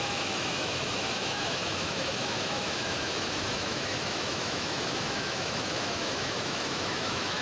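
Large waterfall crashing onto rocks close by: a loud, steady rush of falling water.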